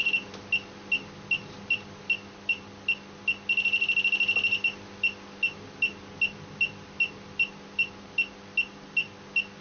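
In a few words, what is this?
leak detector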